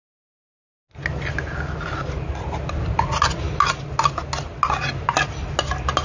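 Dead silence for about a second, then a metal spoon scraping and clinking against a tin and the rim of a mixing bowl as thick kaya (coconut jam) is scooped into cake batter. The sharp clicks come thicker in the second half, over a low steady hum.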